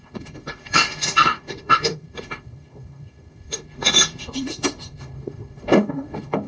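Sharp metallic clinks and clanks as a gear workpiece is set up between the chuck and the tailstock of a metal lathe that is standing still. There is a quick cluster of knocks about half a second in, then single clanks every second or two.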